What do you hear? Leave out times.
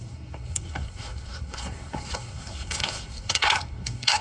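Metal tools clinking and tapping against the front axle of a 1968 Honda CT90 as a socket on an extension is worked against it to drive the axle out of the fork. Scattered light clicks.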